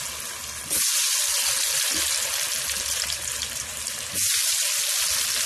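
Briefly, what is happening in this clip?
Potato cubes coated in turmeric and salt deep-frying in hot oil in a wok, a loud steady sizzle.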